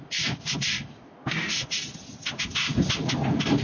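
Irregular short bursts of hissing, scraping noise at a white-hot iron forging during hot forging, with a low rumble of shop machinery underneath; there is a brief lull about a second in.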